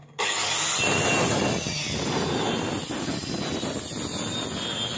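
Handheld electric wood router running at speed: a steady high whine over a rough, dense motor and cutting noise, starting abruptly about half a second in.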